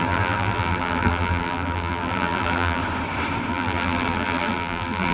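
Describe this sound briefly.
A car driving along a road: a steady low engine hum under the rush of tyres and wind.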